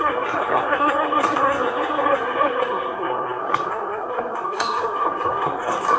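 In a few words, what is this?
sewing machine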